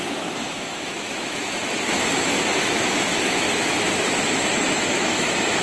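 Steady rushing outdoor noise with no distinct events, easing slightly about a second in before returning to its level.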